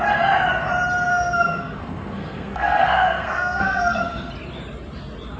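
A rooster crowing twice, each crow a held, pitched call lasting about a second and a half, with a short pause between them.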